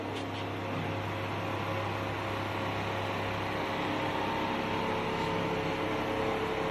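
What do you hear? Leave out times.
Richpeace single-needle quilting machine running, its stitching head and drive motors giving a steady mechanical hum whose tones shift a few times.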